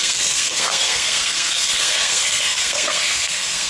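Chicken drumsticks and freshly added tomato purée sizzling in a hot metal kadai. A metal spatula scrapes and clicks against the pan a few times as it is stirred.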